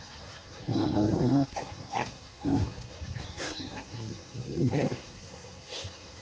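Puppy vocalising during rough play: a growl of under a second about a second in, then a few shorter growls.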